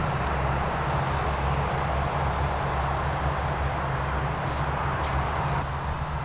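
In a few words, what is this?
golf shot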